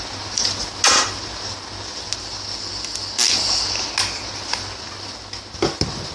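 Plastic squeeze bottle being handled: scattered sharp clicks and taps, two louder ones about half a second in and midway through.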